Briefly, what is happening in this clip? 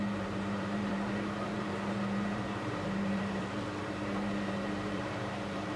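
Beko WKB 61022 front-loading washing machine in its spin phase: a steady motor hum over the rush of the turning drum.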